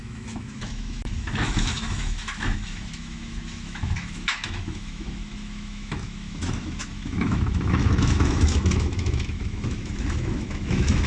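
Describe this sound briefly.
Dennis Elite 6 refuse truck running with a steady low hum while plastic wheelie bins are rolled up and emptied by its Terberg OmniDEL bin lift, with repeated knocks and clatters of bins and lids.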